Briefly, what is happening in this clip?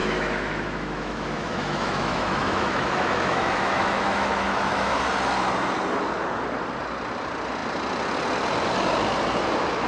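Street traffic.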